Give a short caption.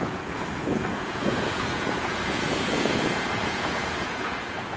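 Siemens Combino tram passing over a tram crossing, its wheels knocking and clacking over the rail junctions.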